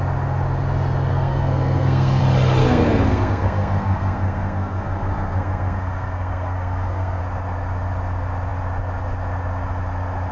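Cessna L-19 Bird Dog's six-cylinder Continental O-470 engine and propeller on a low pass down the runway. The engine note grows louder, drops in pitch about two and a half seconds in as the plane goes by, then runs on as a steady drone.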